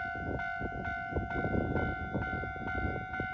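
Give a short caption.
Level crossing alarm ringing steadily while a six-car Kiha 261 series diesel limited express approaches with a growing rumble and rhythmic clatter of wheels on the rails.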